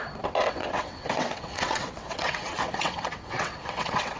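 Small cardboard toy box being torn open by hand: an irregular run of sharp clicks and crackles as the end flap is pulled and torn.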